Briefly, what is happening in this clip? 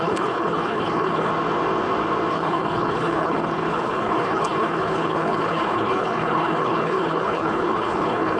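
Belt- and gear-driven metal lathe running steadily while turning a metal workpiece, its motor and drive giving an even hum of several steady tones.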